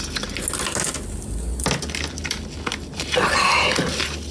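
Paper jewelry pouch rustling and crinkling as a fine chain necklace is drawn out of it, with scattered light clicks.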